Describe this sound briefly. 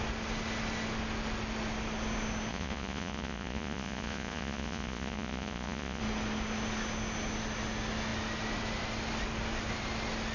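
Radio-control airplane's motor running at a steady pitch, heard from a camera mounted on the plane, with wind rushing over the microphone in flight.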